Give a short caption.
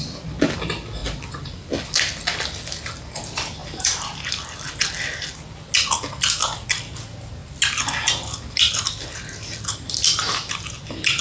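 Close-miked eating sounds: a person chewing and crunching a meal of rice with crisp fried salted fish and raw vegetables, giving many irregular crunchy clicks and wet chewing noises.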